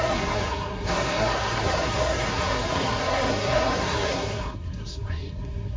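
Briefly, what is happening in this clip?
A long, loud, steady horn-like tone of several pitches held together over a low rumble.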